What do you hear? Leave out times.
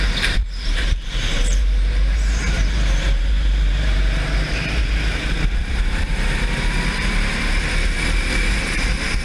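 RiMO indoor racing kart running flat out at race speed, heard from onboard, with a heavy low rumble under a steady mechanical drone. Its pitch rises briefly a few times as it accelerates out of corners.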